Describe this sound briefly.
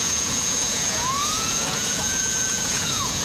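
Twin Lycoming T53 turboshaft engines of an MTI powerboat idling: a steady low rumble with a constant high-pitched turbine whine on top.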